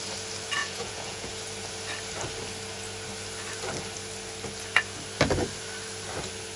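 Potato cubes frying in hot oil in a pan, a steady sizzle, as they are scooped out with a slotted spatula. A few clicks and knocks of the spatula against the pan, the loudest about five seconds in.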